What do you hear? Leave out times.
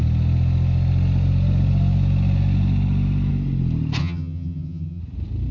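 Small Komatsu wheel loader's engine running under load, its speed dipping and picking up again several times as the bucket scoops and lifts sand.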